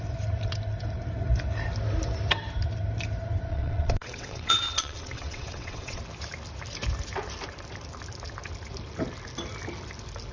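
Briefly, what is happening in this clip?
Chicken braising in sauce in a cast-iron pot: the liquid simmering while a metal spoon stirs it, clinking against the pot now and then.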